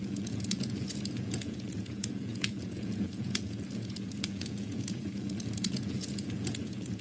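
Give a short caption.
Irregular sharp crackles and clicks over a steady low rumble.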